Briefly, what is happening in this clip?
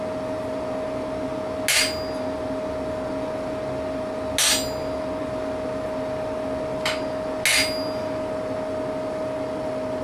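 Hammer blows on a wooden-handled chisel set into a hot steel bar on an anvil.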